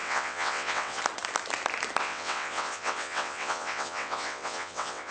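Audience applauding, many hands clapping; the applause begins to thin out near the end.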